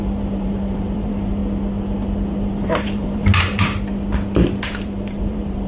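Several short sharp clicks and light knocks, about seven of them between three and five and a half seconds in, from handling the plastic electric kettle base, over a steady low hum.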